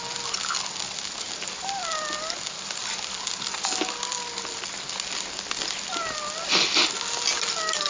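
Pork sizzling with charcoal crackling on a grill: a steady hiss with sharp pops, the loudest a little after six and a half seconds in. Over it come several short, high mewing calls that slide down and back up in pitch.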